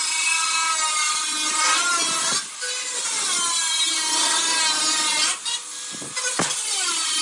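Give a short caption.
Angle grinder with a cutting disc slicing through rusty sheet steel: a steady high motor whine over a hiss, its pitch wavering as the disc bites and eases.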